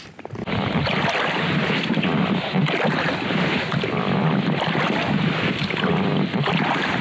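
Loud, gusty wind noise rushing and crackling on the microphone over open water. It starts abruptly just under a second in.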